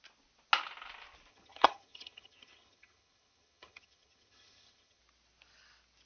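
A pen scratching faintly on a paper wall calendar, drawing X's over dates. Two sharp clicks come about a half and one and a half seconds in, and a smaller one about three and a half seconds in.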